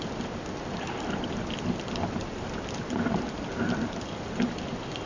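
Underwater sea noise picked up by a camera in its waterproof housing: a steady wash with many scattered faint clicks and crackles.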